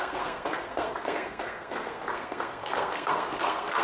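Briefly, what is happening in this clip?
A group of people applauding.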